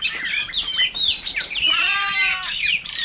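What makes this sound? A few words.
sheep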